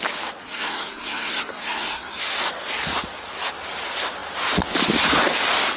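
Boots crunching through snow at a walking pace, about two steps a second, getting louder over the last second or so.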